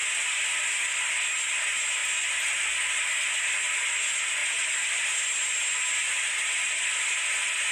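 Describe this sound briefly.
Loud, steady noise of a ship's engine-room machinery running, heard as an even hiss with a faint steady whine.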